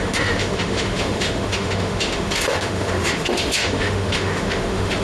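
A small curly-coated dog's claws clicking and tapping on a wooden floor as it scampers after a laser dot, in short irregular ticks with a few louder taps about halfway through. A faint steady hum lies underneath.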